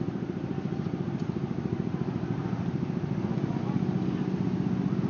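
A motor engine running steadily: a low hum with a fast, even pulse, which settles into a steadier drone about two-thirds of the way through.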